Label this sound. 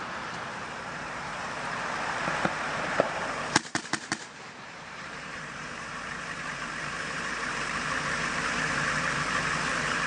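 machine gun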